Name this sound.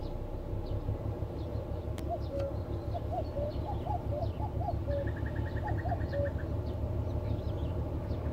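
diesel locomotive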